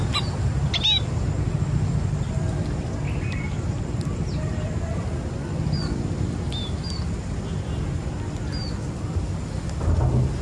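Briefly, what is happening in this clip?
A feeding flock of small birds gives short, scattered high chirps, about a dozen in all.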